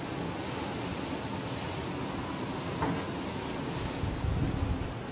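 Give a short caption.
Storm at sea: a steady rush of wind and breaking waves, with low rumbles of wind buffeting the microphone.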